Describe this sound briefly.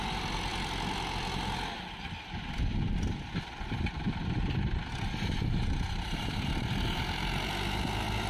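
Swaraj 843 XM tractor's three-cylinder diesel engine running under load as the tractor, hauling a loaded trolley, labours to pull free of deep sand.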